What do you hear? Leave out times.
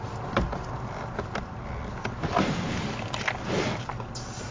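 Screwdriver undoing screws in plastic under-dash trim: irregular sharp clicks and ticks with short scrapes of metal on plastic.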